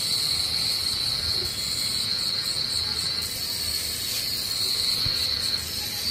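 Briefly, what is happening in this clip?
Pen-style rotary tattoo machine running with a steady high-pitched whine that swells and eases a little as the needle works pigment into skin.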